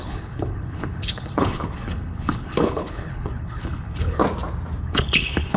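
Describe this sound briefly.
Tennis balls struck by rackets and bouncing on an outdoor hard court during a baseline rally.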